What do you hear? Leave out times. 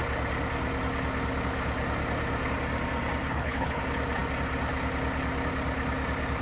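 Renault Premium 320 DCI truck's diesel engine running steadily while its Hiab crane is worked, with a steady hum that drops out for a while and returns as the boom moves.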